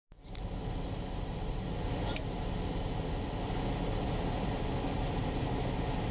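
Steady rushing background noise with a low rumble, starting just after the opening, with two brief clicks: one about half a second in and one about two seconds later.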